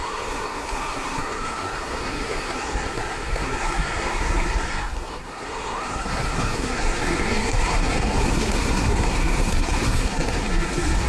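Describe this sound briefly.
Traxxas X-Maxx electric RC monster truck's brushless motor and gear drive whining, the pitch rising and falling over and over with the throttle, picked up by a camera mounted on the truck.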